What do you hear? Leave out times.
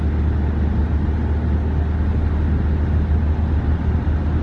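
Car driving along the motorway, heard from inside the cabin: a steady low rumble of tyre and engine noise.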